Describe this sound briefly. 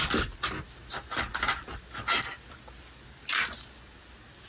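Hands handling small plastic parts and a coiled charging cable: faint scattered clicks and rustles.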